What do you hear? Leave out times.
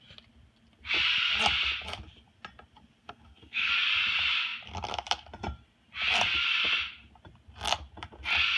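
Moluccan cockatoo gouging and shredding a butternut squash with its beak.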